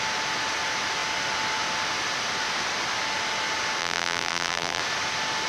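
Steady hiss of background noise on a Boeing 787 flight deck as the airliner rolls slowly onto its parking stand, with a faint steady high tone that fades out near the end.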